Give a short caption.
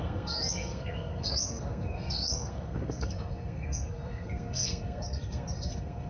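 Birds chirping outdoors.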